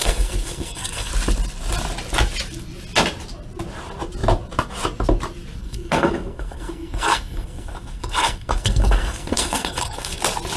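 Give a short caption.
Clear plastic wrap being torn and crinkled off a box and cardboard packs of Topps Triple Threads football cards, with cardboard and cards handled.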